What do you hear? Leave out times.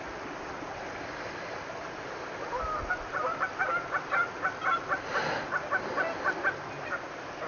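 Canada geese honking in bouts of rapid, repeated calls.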